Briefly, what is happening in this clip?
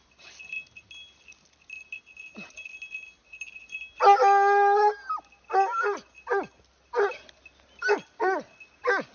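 Hunting dog giving tongue while trailing a scent.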